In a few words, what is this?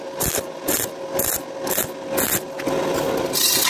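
welding arc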